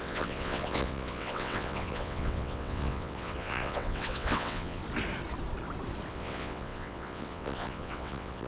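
Water splashing and sloshing against the boat's hull as a small tarpon thrashes beside it, in irregular short splashes over a steady low rumble of wind on the microphone.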